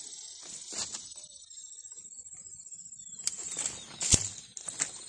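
Rustling and several sharp knocks from a hand-held phone being handled, the loudest about three-quarters through. Under them is a steady high-pitched trill, the kind insects make in summer woods, which drops out about midway.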